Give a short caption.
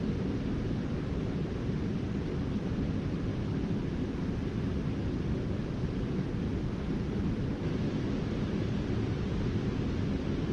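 Water spilling over a low river dam: a steady, deep rushing noise with no breaks.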